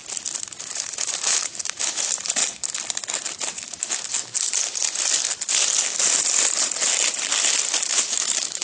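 Thin clear plastic bag crinkling as it is handled and opened to get at strips of paper-taped resistors. The crackling grows louder about five and a half seconds in.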